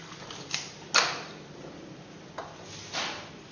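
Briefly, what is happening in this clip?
Leafy stems of water morning glory rustling and brushing against a wooden cutting board as a hand handles and spreads the bunch: a series of short rustles.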